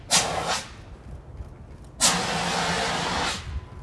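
Hand-held fire extinguisher discharging in two bursts of hiss: a short one near the start and a longer one of about a second and a half in the middle, sprayed onto a burnt duvet to put out the fire.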